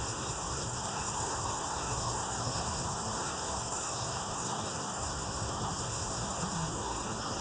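Steady hiss of shallow creek water running over rocks.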